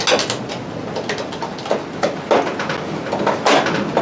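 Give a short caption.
Hand screwdriver driving a screw into the sheet-metal housing of a fluorescent shop-light fixture at its lamp holders: irregular clicks and scrapes as the screw bites and turns.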